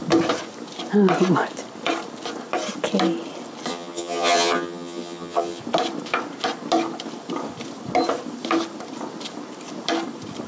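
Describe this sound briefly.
Wooden spatula stirring and scraping diced onion, garlic and carrot around a frying pan.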